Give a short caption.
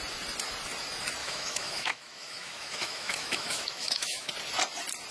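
Thin split-bamboo strips clicking and rattling against the ribs of a bamboo frame as they are woven in and out, a quick, irregular run of light taps.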